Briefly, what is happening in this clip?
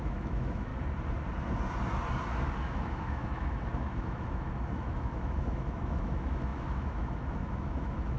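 Steady low rumble of a car driving: road and engine noise, with a faint steady whine.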